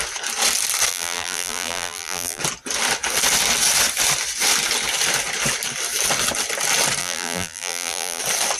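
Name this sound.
plastic bag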